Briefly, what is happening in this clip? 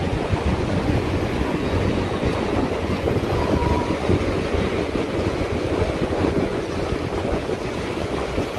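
Steady rumble of city street traffic mixed with wind buffeting the microphone.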